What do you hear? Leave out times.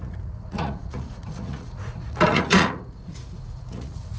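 Bee smoker's bellows being pumped by hand to get a pine-needle fire going: about six short puffs of air with a rubbing creak, irregularly spaced.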